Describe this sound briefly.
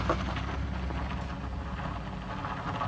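Car engines labouring up a loose gravel slope, with tyres crunching and spinning on the surface.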